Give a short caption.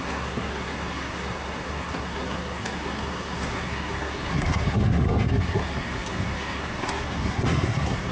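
Handling noise from a compressed-air-foam backpack unit being fitted with its hose on a metal table.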